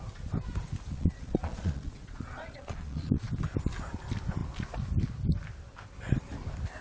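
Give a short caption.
A man talking to the camera, his speech overlaid by a choppy low rumble of wind buffeting the microphone.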